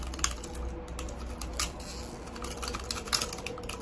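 Fingers picking and scraping at the top of a frozen plastic shaker cup: irregular small clicks and crackles of plastic and ice.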